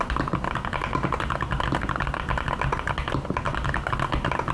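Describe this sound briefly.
Typing on a Nuphy Field75 mechanical keyboard fitted with Nuphy Polaris switches (long-pole stems, factory lubed): a fast, steady run of keystrokes, crisp with a slight clack.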